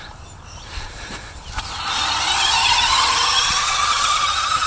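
Small electric balance bike's motor whining as it pulls away. The whine rises slowly in pitch for about three seconds, with a hiss alongside, and cuts off near the end.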